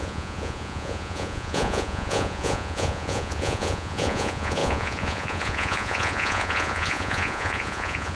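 Drill cadets' boots stamping on the parade ground in unison as the squad halts: two pairs of sharp stamps, each pair about half a second apart, about two seconds in and again about four seconds in. Then a few seconds of scattered applause, over a steady low hum.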